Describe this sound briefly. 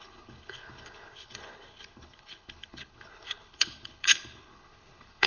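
Hand tools and metal saw parts being handled on a workbench: scattered light clicks and rubbing.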